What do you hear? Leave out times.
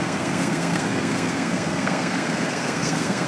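Steady street ambience: a continuous wash of road traffic noise with no distinct events.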